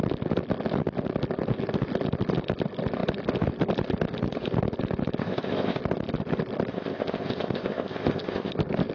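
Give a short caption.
Bicycle riding over cobblestones, heard through a bike-mounted action camera: a loud, continuous rattle and clatter of rapid jolts as the bike and camera mount shake over the stones.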